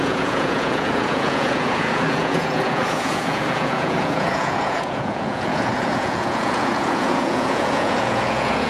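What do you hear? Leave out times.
The diesel engine of a 1987 Ikarus 280.27 articulated bus pulling away and accelerating, its engine note rising and falling in pitch, mixed with the steady noise of passing road traffic.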